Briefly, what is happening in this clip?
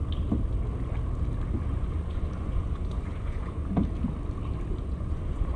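Steady low rumble of wind noise on the microphone while the kayak sits on the water, with a few scattered light clicks and knocks from gear on the boat.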